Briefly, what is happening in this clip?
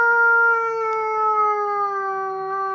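A child imitating a siren with his voice: one long wail that rises quickly.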